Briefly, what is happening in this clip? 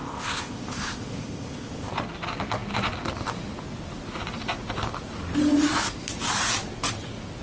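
Small hand carving tool cutting into a plywood woodcut block: short scraping strokes and small clicks as wood is cut away.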